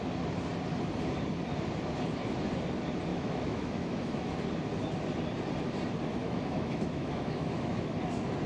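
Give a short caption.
Montreal Metro MR-63 rubber-tyred train running through a tunnel, heard from inside the car.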